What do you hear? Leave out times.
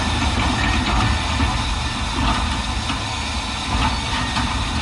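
Steam locomotive recording played back through a car's factory-fitted speakers: a quieter stretch of low, uneven rumbling with a few faint clanks.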